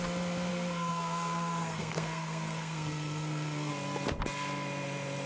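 Nissan Frontier 4.0 V6 idling steadily with the hood open, a steady hum that drops slightly in pitch about three seconds in. It is left running to warm up so the automatic transmission fluid level can be checked. A sharp click comes about two seconds in, and a louder knock just past four seconds.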